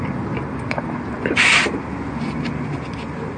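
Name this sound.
hand tools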